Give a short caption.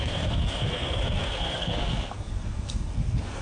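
Kunray 72-volt electric motor of a Kawasaki quad converted to electric drive, giving a steady high whine as it drives the quad. The whine cuts out and comes back several times.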